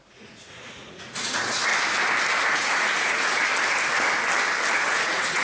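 Audience applauding. A few scattered claps come first, then the applause swells into steady full clapping about one and a half seconds in.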